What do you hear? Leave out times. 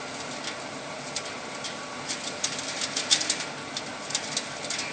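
Feed pellet plant machinery running with a steady hum and faint whine, while pellets clatter and tick onto sheet metal.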